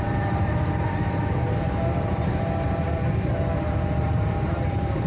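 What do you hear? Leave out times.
Electric commuter train running past.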